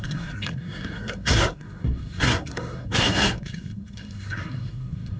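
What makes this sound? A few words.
handling noise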